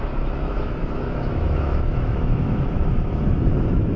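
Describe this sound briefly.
Motorcycle engine pulling away.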